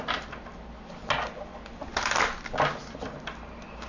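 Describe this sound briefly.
A deck of tarot cards being shuffled by hand: a string of irregular sharp clicks and slaps as the cards are worked, about eight in all.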